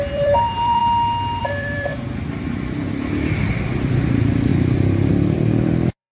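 A horn sounds three held notes over a steady rumble of road traffic engines: a low note for about a second, a higher note for about a second, then the low note again briefly. Near the end the sound cuts off abruptly.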